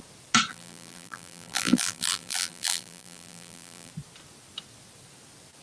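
Sharp clicks: a single one about half a second in, then a quick run of about six over a little more than a second, about two seconds in.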